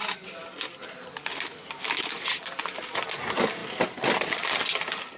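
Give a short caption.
Crunching as a mouthful of potato chips is chewed.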